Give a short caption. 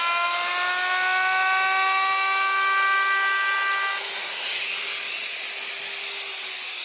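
Handheld electric router running at high speed as it cuts the board: a strong whine that sags in pitch as the bit bites deeper and climbs back as the load eases.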